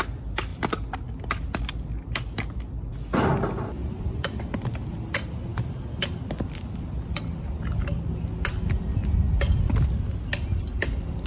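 Hammer knocking old mortar off salvaged bricks: a run of sharp, irregular clacks, with two heavier clunks, one about three and a half seconds in and one near the end.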